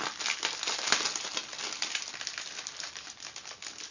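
Clear plastic wrapping crinkling and crackling as a bundle of small bags of diamond-painting drills is handled and unwrapped. The crackles are densest in the first two seconds and thin out toward the end.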